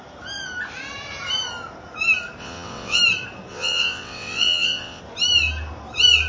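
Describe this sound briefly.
Kitten mewing over and over.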